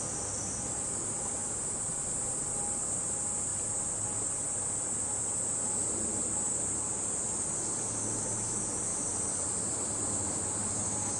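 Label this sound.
insects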